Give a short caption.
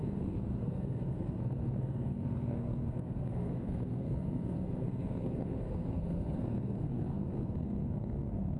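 Porsche 911 Turbo (997)'s twin-turbo flat-six heard from inside the cabin at track speed, under a steady loud rush of road and tyre noise. The engine note rises several times as the car accelerates.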